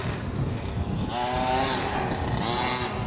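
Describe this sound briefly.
Radio-controlled buggy's small two-stroke engine revving up and down as the car drives, its pitch rising and falling again and again.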